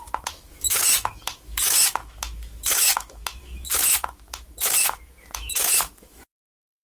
Camera Flash Sound
Camera flash and shutter sound.
flash, camera, Digital, shutter, OWI